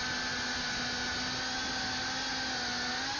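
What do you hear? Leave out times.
Whoop FPV drone's brushless motors and propellers whining, the pitch rising and falling with the throttle.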